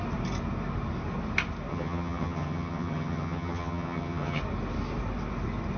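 Singapore MRT train heard from inside the carriage while running between stations: a steady rumble of wheels and motors, with one sharp click about a second in.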